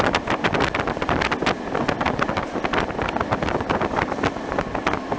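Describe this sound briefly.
Old tram running at speed through a tunnel: a steady rumble of wheels on rails with constant rattling and clatter, and some wind on the microphone.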